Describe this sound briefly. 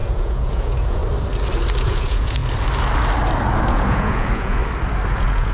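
Wind rumbling on a bike-mounted action camera's microphone while cycling, steady and loud.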